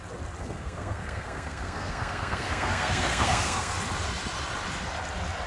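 Wind buffeting the microphone while riding an e-bike: a steady low rumble under a rushing hiss that swells about three seconds in and then eases.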